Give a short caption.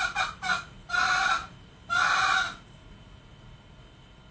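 Male green junglefowl calling.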